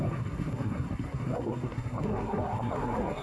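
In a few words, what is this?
wind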